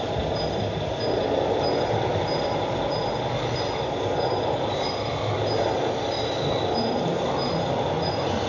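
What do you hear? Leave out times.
Small electric motors and gearboxes of radio-controlled model construction machines running, a steady whirring and grinding.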